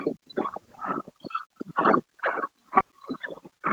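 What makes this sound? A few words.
video soundtrack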